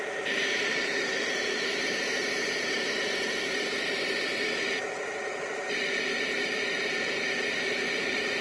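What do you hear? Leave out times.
Radio-controlled Tiger tank's simulated engine sound running steadily.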